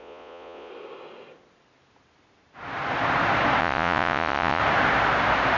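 A held accordion chord that stops about one and a half seconds in. After a moment of near silence, a loud steady rushing noise of outdoor ambience cuts in suddenly about three seconds in.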